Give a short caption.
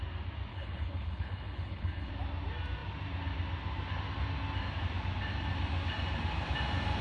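Amtrak passenger train arriving behind a GE P42DC diesel locomotive.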